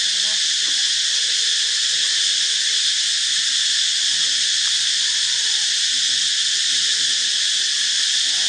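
Steady, unbroken high-pitched drone of a forest insect chorus, with a few faint, brief gliding calls underneath.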